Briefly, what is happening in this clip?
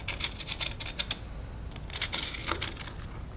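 Short scratchy strokes of a carpenter's pencil tracing around a round template on wood.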